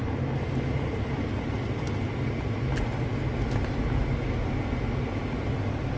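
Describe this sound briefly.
Steady low rumble of a train rolling slowly past, heard from inside a car.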